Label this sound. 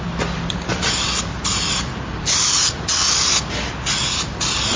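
angle grinder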